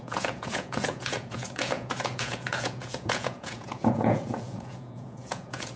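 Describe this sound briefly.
A deck of tarot cards being shuffled overhand by hand: a fast, uneven patter of card edges clicking together, broken by a few louder knocks. A faint steady hum runs underneath.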